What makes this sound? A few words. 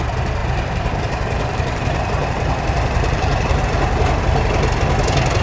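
diesel locomotive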